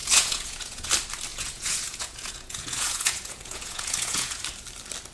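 Foil trading-card pack wrapper crinkling and tearing under the hands as a pack is opened, a run of irregular crackles.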